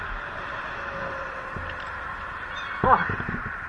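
Motorcycle engine idling steadily as a low hum under steady noise, heard through a bike-mounted camera, with a man's short "oh" about three seconds in.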